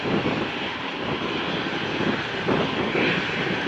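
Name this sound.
jet engine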